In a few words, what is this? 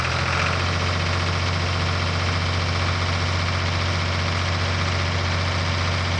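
tractor engine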